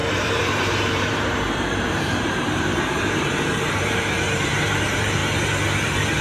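SNCF Régio2N double-deck electric train humming steadily with a low hum and hiss from its onboard equipment. A thin steady whine stops about two and a half seconds in.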